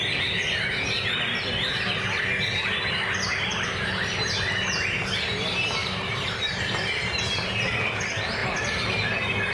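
White-rumped shama (murai batu) singing in its cage: a rapid, unbroken run of varied chirps and whistles, overlapping the songs of many other songbirds singing at once, over a steady low hum.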